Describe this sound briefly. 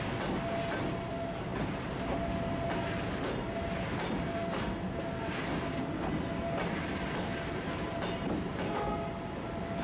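Goods train of covered box wagons rolling past close by: a steady rumble of wheels on rails with repeated clicks over the rail joints and a thin steady whine throughout.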